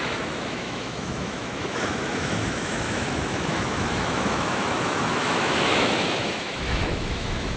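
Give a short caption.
Atlantic surf breaking on a sandy beach.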